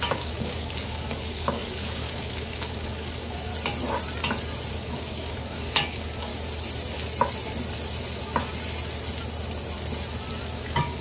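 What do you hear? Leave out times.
Sliced red onion and garlic sizzling in hot oil in a nonstick pot, stirred with a wooden spoon.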